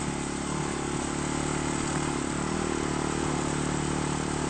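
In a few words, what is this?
ATV engine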